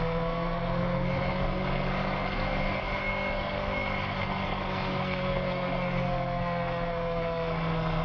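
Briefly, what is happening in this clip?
Motorcycle engine running at road speed, its pitch rising and falling gently as the rider eases on and off the throttle, over a steady rush of wind and tyre noise.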